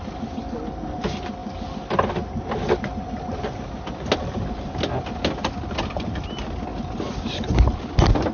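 A small fishing boat's motor running steadily, with scattered knocks and clatter as crab pots and a spider crab are handled on deck, and a few heavy thumps near the end.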